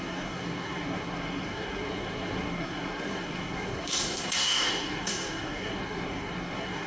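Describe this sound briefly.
A microwave oven running with a steady electrical hum.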